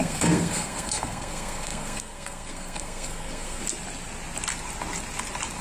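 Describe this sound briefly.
A whisk stirring thick cream sauce in a metal saucepan.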